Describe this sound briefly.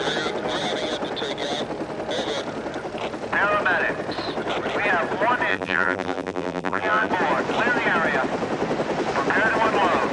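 A helicopter running steadily as it flies low over a river and sets down, with many people calling and shouting over it.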